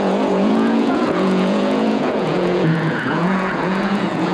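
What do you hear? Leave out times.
Rally cars' engines revving hard, pitch rising and falling through the gears as they power through corners.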